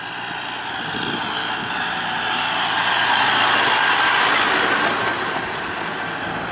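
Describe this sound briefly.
A farm tractor towing a loaded trailer drives past with its engine running steadily.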